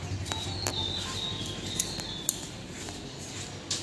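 Scattered light clicks and knocks of a handheld phone being carried and of footsteps while walking downstairs, over low background noise.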